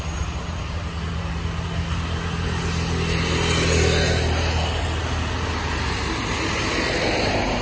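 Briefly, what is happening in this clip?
Motor vehicle engines from passing road traffic: a steady low drone.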